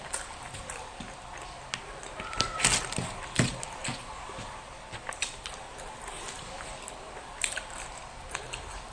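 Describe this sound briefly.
Close-up chewing and biting of someone eating nasi Padang, with rice and rendang.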